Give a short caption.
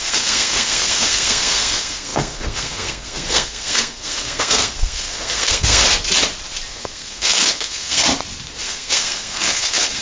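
Plastic packaging rustling and crinkling as it is handled, with scattered light knocks and rubbing from the camera being moved about.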